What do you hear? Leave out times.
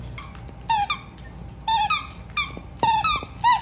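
Squeaker inside a plush dog toy squeaking over and over as a chihuahua bites and chews it.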